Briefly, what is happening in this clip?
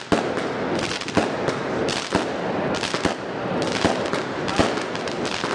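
Fireworks going off without pause: dense, overlapping bangs and crackles.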